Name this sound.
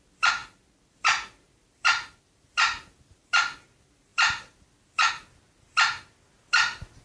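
chicken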